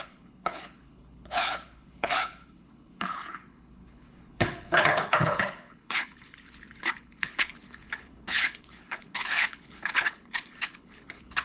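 A chef's knife blade scraping chopped garlic and herbs across a wooden cutting board, then bare hands tossing diced raw fish and onion in a plastic bowl, in a string of short, uneven rubbing and scraping strokes.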